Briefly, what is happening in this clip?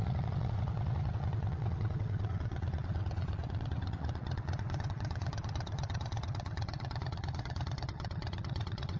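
2007 Harley-Davidson Softail Custom's 96-cubic-inch V-twin, freshly started, idling steadily through Vance & Hines short slash-cut exhaust.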